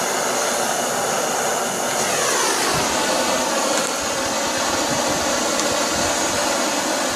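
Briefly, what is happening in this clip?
Handheld gas torch burner on a cassette gas canister, hissing steadily as its flame is held on the kindling to light it.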